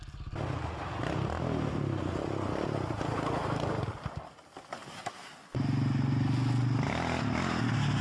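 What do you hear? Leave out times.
Quad bike (ATV) engines running and revving in a run of separate short clips, with scraping, clattering and thuds as the quads slide and crash.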